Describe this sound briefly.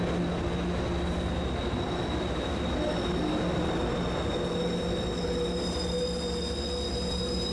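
MBTA commuter rail train pulling into the station: a steady deep rumble of the train with wheels running over the rails as the bi-level coaches roll past.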